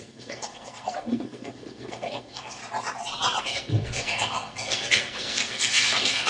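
Manual toothbrush scrubbing teeth: faint, irregular scratchy brushing strokes that grow louder and busier in the second half.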